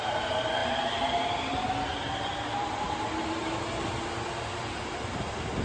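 Osaka Metro Yotsubashi Line subway train pulling out of the station: an electric whine that climbs in pitch over the first few seconds as the train accelerates, over a steady rumble of the cars on the rails.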